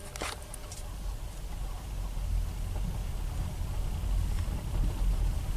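Car rolling slowly in neutral with its engine off, a low rumble of tyres on the road that grows louder as it gathers speed. A sharp click about half a second in.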